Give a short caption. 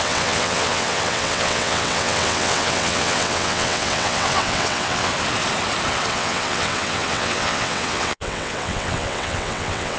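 A small waterfall and the hill burn below it rushing steadily over rocks.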